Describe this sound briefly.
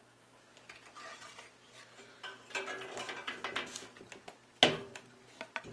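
Handling noise from a wooden board fitted with brass lamp sockets being worked on at a workbench: scattered metallic clinks, rustling and knocks.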